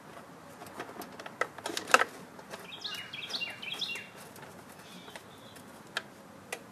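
Light clicks and knocks of a plastic recoil starter housing being handled and seated onto a Briggs & Stratton mower engine, the sharpest knock about two seconds in, with a few more isolated clicks near the end. A bird chirps briefly in between.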